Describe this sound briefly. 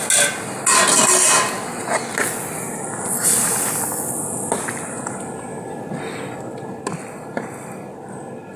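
Steel ladle clattering and scraping against a metal kadhai while watermelon-rind pieces are stirred in boiling sugar syrup for petha.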